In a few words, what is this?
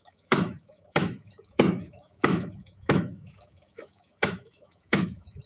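parrot bathing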